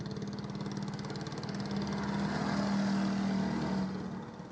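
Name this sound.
engine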